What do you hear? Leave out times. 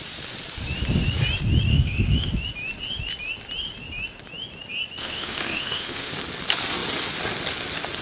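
Pork steaks sizzling on a wire grill grate over campfire coals, a steady hiss that breaks off and resumes at cuts.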